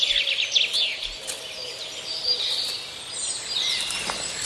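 Woodland birdsong: several small birds chirping and trilling at once, with a quick run of short high chirps in the first second and more trills near the end.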